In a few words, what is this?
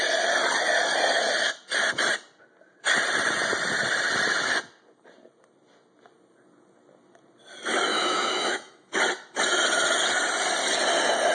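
air blow gun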